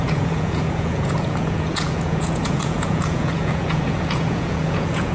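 Close-up chewing of a fried pastel pastry: many short, irregular mouth clicks over a steady low hum.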